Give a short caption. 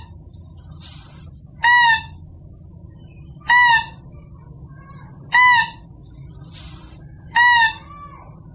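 Mouse-deer (kancil) hunting lure call.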